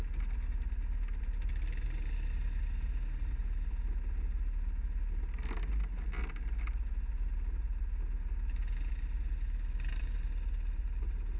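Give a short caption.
ATV engine running steadily as the quad rides a rough dirt trail, with a constant low rumble and several brief knocks and clatters from bumps along the way.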